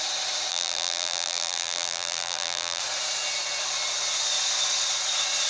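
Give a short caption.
Vertical band saw mill running, its blade ripping lengthwise through a large log with a steady, high-pitched whirring hiss.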